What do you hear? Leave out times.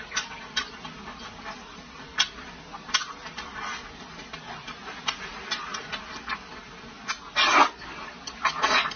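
Close-miked chewing and wet lip-smacking while eating braised pork ribs: short, sharp mouth clicks at irregular intervals.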